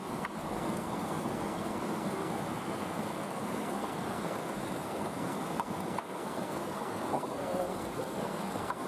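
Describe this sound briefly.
Heavy trucks and a coach passing close on a rain-soaked road in heavy rain, engines running and tyres hissing through the water.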